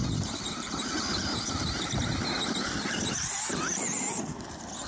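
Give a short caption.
Radio-controlled monster truck's motor whining, its pitch rising and falling over and over as the throttle is opened and closed, with tyre and gravel noise underneath.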